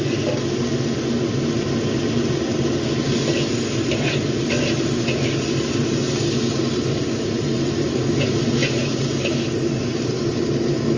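Bitter melon strips sizzling in a hot wok as a spatula stirs them, with short scrapes of the spatula against the wok now and then over a steady low hum.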